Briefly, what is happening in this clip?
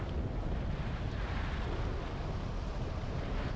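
Wind buffeting a GoPro HERO10's microphone during a downhill ski run, a steady low rumble. Over it, the hiss of skis on snow swells and fades with each turn.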